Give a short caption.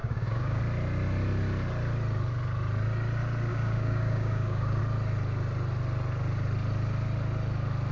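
Honda motorcycle engine.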